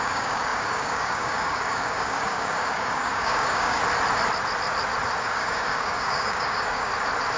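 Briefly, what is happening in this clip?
A chorus of insects trilling: a steady high buzz with rapid pulsed trills, over an even rushing background noise.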